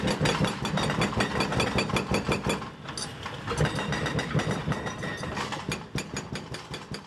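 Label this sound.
hydraulic breaker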